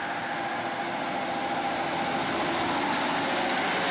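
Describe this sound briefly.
A Northern diesel multiple unit running close by, with two short high wheel squeals.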